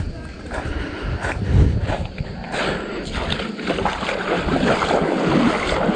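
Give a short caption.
Wind buffeting the microphone in low gusts.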